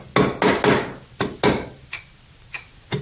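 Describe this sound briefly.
A mallet tapping an aluminium gearbox cover home onto a Triumph four-speed gearbox: clusters of quick knocks with pauses between them.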